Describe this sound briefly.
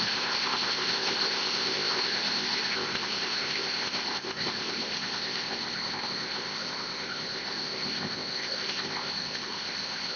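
Steady rushing of a small forest stream over rocks, with a continuous high-pitched tone running over it.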